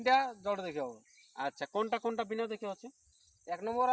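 Steady high-pitched drone of insects under a man's voice speaking in short phrases.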